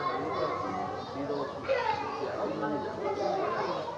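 Children's voices chattering, several at once, with no clear words.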